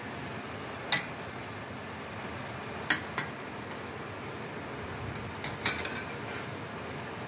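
Metal spatula clinking against the side of a metal skillet of cooking ham and vegetables: several sharp clinks, two close together about three seconds in and a cluster near six seconds, over a steady low hiss.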